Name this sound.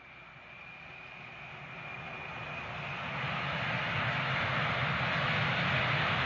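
jet aircraft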